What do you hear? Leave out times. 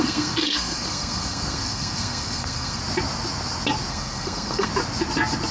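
Steady high chirring of insects.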